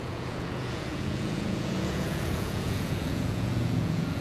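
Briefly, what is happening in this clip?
Street traffic.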